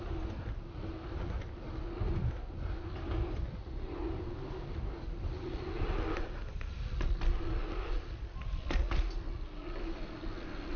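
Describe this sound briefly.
A mountain bike being ridden through an indoor bike park.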